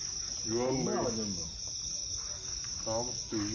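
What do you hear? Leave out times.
Crickets trilling steadily in a continuous high-pitched drone.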